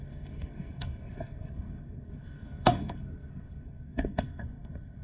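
Metal clicks and clinks from a lever-type valve spring compressor bearing down on a valve spring retainer to free the valve keepers, with one sharp click about two and a half seconds in and two more in quick succession a second later.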